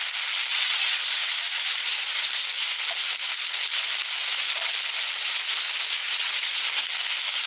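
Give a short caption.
Chicken pieces with sliced onion and garlic sizzling steadily in oil in a nonstick pan.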